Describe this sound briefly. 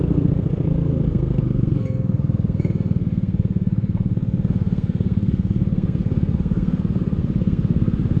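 Motorcycle engine running while riding, with wind rumble on the microphone.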